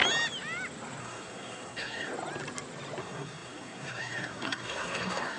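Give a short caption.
Birds calling.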